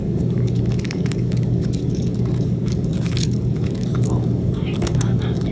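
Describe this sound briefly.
A Syrian hamster nibbling a dry round cracker: many quick, faint crunches and crackles from its small bites, over a steady low hum.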